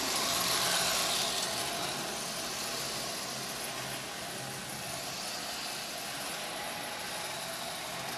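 Toy-train trolley built from a Lionel rail inspection motor, running on the layout's track: a steady whir of its small electric motor and rolling wheels, swelling briefly about half a second in and then holding steady.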